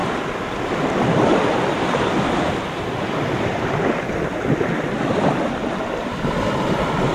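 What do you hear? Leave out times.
Small waves breaking and washing up a sandy beach.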